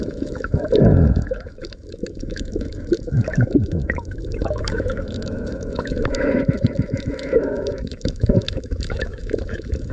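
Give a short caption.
Muffled water sloshing and gurgling as heard by an underwater camera held just below the sea surface.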